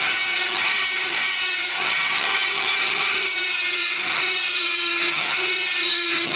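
Handheld corded electric grinder running with a steady whine, its bit grinding against the surface of a painted statue; the pitch wavers slightly as it bears on the work.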